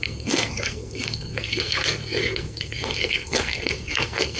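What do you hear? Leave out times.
Close-miked chewing of crispy McDonald's McWings fried chicken.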